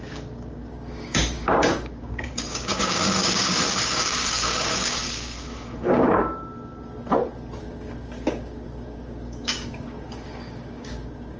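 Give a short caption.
Clinks and knocks of cups, metal pitcher and espresso tools being handled at an espresso machine.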